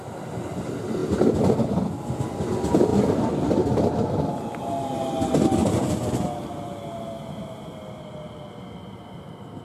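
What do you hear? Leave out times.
A JR West 521 series electric train pulls in and passes close by.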